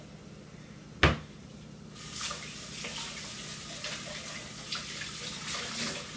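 A kitchen faucet is turned on and runs water steadily from about two seconds in, after a single sharp knock about a second in.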